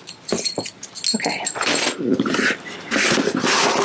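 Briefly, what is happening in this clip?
Cardboard shipping box being slit open with a knife and unpacked: an irregular run of scraping, tearing and crinkling of tape, cardboard flaps and paper.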